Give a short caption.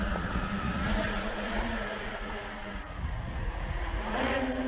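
Tricopter's electric motors and propellers whining.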